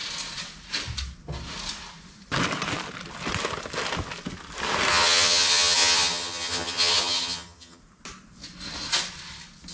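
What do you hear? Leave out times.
Deer feed (sunflower seed, pellets and corn) being handled, mixed and poured into a metal deer feeder, with feed bags crinkling and rustling. It comes in irregular bursts.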